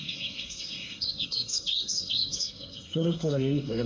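Small birds chirping and twittering in the background, with a quick run of short high chirps in the middle. A man's voice starts speaking near the end.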